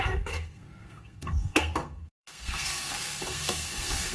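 Wet spice paste frying in hot oil in a kadhai, sizzling as a metal spatula stirs and scrapes through it. The sound cuts out briefly just past halfway and returns as a steady, louder sizzle.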